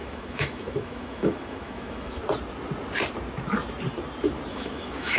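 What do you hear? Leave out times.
A cardboard toy box with a clear plastic window being opened and emptied by hand: scattered taps and clicks from the flap and packaging.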